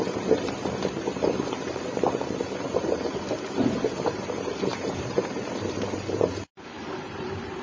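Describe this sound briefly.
A large pot of water at a hard rolling boil, cooking banana-leaf-wrapped lontong rice cakes, with a dense, irregular bubbling and popping.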